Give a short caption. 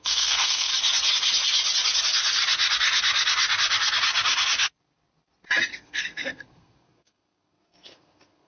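Rusty tin-plate toy submarine part scraped with a blade in a series of short strokes.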